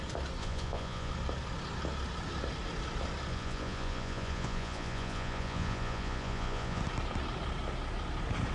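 Road traffic: motor vehicles, trucks among them, running past with a steady low rumble, and a few sharp clicks in the first second.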